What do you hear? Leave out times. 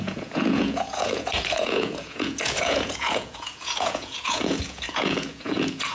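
A person biting off and chewing pieces of clear ice cubes from a slab of joined cubes: a rapid, uneven run of sharp crunches and cracks.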